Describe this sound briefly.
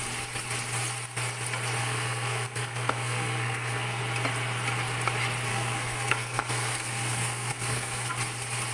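Chopped chorizo sizzling and crackling in olive oil in a nonstick frying pan, stirred now and then with a spatula.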